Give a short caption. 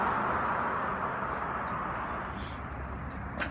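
A car passing on the adjacent street.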